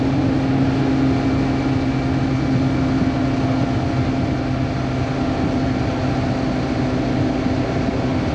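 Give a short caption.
Honda CB400 Super Four's inline-four engine running at a steady speed while riding, a constant hum that holds one pitch throughout.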